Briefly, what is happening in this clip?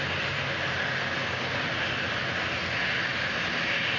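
Dash 8 turboprop at takeoff power, a steady propeller and engine noise with low droning tones, as it rolls and climbs away.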